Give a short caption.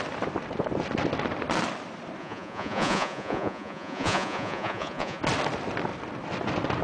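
Daytime fireworks salute (a southern Italian "diana"): aerial shells and firecrackers bursting overhead.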